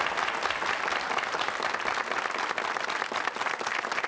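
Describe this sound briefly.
Studio audience applauding: many people clapping at once, starting suddenly and keeping up steadily.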